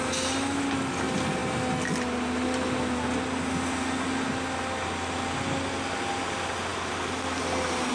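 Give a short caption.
Diesel excavators at work.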